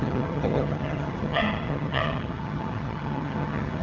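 A dog barking twice, about half a second apart, a little over one and a half seconds in.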